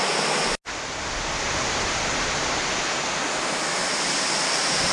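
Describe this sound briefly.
Fancher Falls, a waterfall about 70 feet tall, pouring into its pool.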